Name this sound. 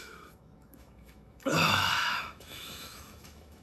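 human breathing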